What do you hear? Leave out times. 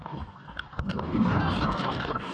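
Scuba diver breathing through a regulator: a hiss on each inhale.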